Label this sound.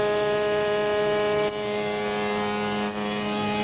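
spindle moulder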